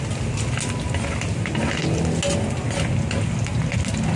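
Pork belly cubes frying in hot oil in a wok, sizzling steadily while a spatula stirs and scrapes them, with scattered sharp clicks and pops. The fat is rendering out as the pork crisps.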